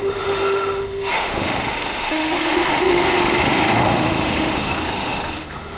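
Cat purring close to the microphone, a fast, even rumble, with rustling from the cat's fur rubbing against a face from about a second in until near the end.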